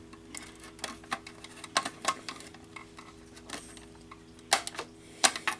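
Screwdriver tightening a terminal screw on a fire alarm pull station: irregular metallic clicks and scrapes of the tip turning in the screw head, a few sharper ones about two seconds in and near the end, over a faint steady hum.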